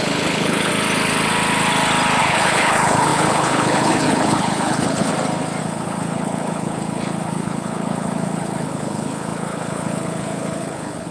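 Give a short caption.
John Deere riding lawn mower engine running steadily while it tows a rider sliding on a board over grass and dirt.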